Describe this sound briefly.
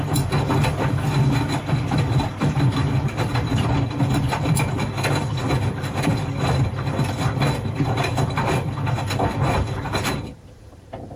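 Miele VivaStar W 400 washing machine tumbling a small load in the wash phase of a cottons 40 °C programme.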